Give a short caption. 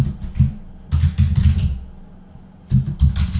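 Typing on a computer keyboard: runs of quick keystrokes in several bursts, broken by short pauses.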